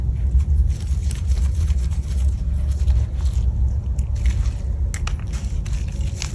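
Small clicks and rustles of gloved hands handling a hydraulic throwout bearing and its plastic fittings, with a few sharp ticks in the second half as a metal pick tool is worked at a fitting to take its O-ring off. A steady low hum runs underneath.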